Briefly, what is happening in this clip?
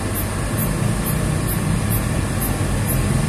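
Steady mechanical hum over a constant background rush.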